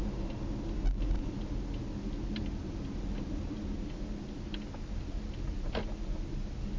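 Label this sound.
car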